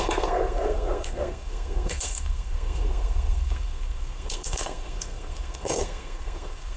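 A handful of light, sparse clicks of small steel bearing balls coming out of a power steering rack's ball-screw nut and tapping against metal, the loudest about five and a half seconds in.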